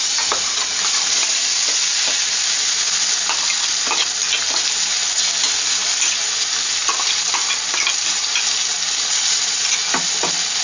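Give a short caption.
Hot oil sizzling steadily in an aluminium kadai around fried onion, garlic and spices as wet flat-bean paste is added. Occasional light clicks and scrapes come from a spoon scooping the paste out of a mixer jar into the pan.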